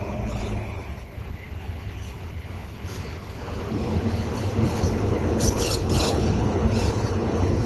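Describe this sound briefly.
Adelaide Metro 4000 class electric multiple-unit trains. One runs across the bridge with a steady rumble, a hum and a faint high whine. After it.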